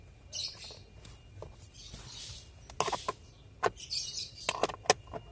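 A 10 mm ring wrench tightening the bolt that holds a ground wire's ring terminal to the car body: a few soft rustles, then a run of irregular, sharp metallic clicks and ticks over the second half.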